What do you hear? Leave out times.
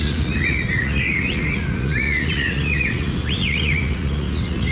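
Dense chorus of many birds chirping and calling, short rising and falling whistles overlapping without pause.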